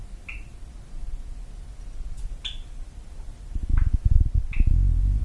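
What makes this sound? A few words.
cage bird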